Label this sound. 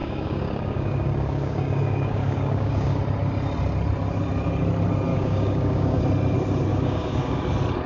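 engine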